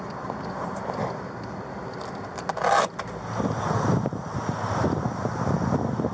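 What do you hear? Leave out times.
Irregular rustling and scraping of clothing and a clipboard against a body-worn camera microphone as the wearer leans and reaches into a vehicle.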